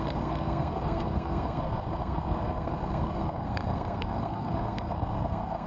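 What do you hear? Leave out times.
KTM adventure motorcycle running steadily at cruising speed on a gravel road, with engine, tyre and wind noise blended into a constant rush, and scattered light ticks throughout.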